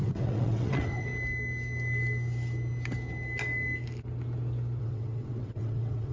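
Microwave oven's end-of-cycle beep, one steady high tone lasting about three seconds, signalling that the butter has finished melting. A few sharp clicks fall during the beep, over a steady low hum.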